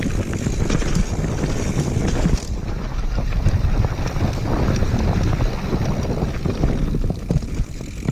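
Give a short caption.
Wind buffeting the microphone over mountain bike tyres rumbling on a dirt trail, with frequent clicks and rattles from the bike over bumps.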